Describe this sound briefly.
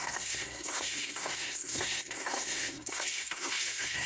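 Sprouted wheat grains being stirred and roasted in a metal pan: a dense rattling hiss with many small clicks as the grains shift.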